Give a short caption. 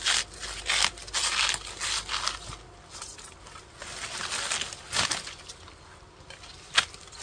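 Wild banana stem being stripped and split by hand and knife: fibrous sheaths tearing and crunching in short, irregular bursts.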